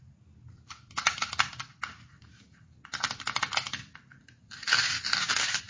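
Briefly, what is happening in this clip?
Hook-and-loop fastener strips ripping apart as the halves of plastic toy fruits and vegetables are cut with a plastic toy knife and pulled apart. About seven short rips with quiet gaps between them.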